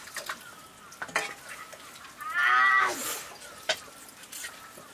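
A short pitched animal call, rising then falling, about two and a half seconds in, over scattered clicks and light knocks of cooking utensils.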